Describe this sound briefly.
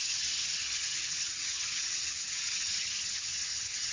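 Chopped mustard greens sizzling in oil in a nonstick wok while being stirred with a spatula, the last of their water frying off.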